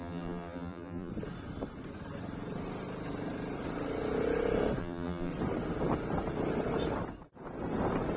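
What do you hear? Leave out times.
Motorcycle engine running under way, with wind rushing over the microphone.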